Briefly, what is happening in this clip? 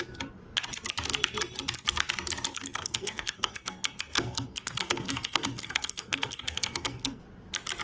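Fast typing on an E-Yooso Z686 compact mechanical keyboard with stock blue clicky switches: a dense, rapid stream of sharp key clicks, broken by a few brief pauses.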